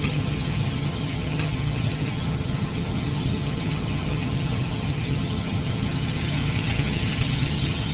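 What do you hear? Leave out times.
Pork belly sizzling as it fries in its own fat in a stainless steel Saladmaster pan, the hiss swelling and easing in waves, over the steady drone of a kitchen range hood fan.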